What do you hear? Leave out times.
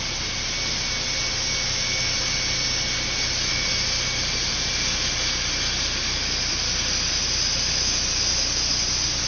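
Airbus A400M Atlas's four Europrop TP400-D6 turboprop engines and eight-bladed propellers running at taxi power as the aircraft rolls past. The sound is a steady, loud hissing whine with a low hum underneath.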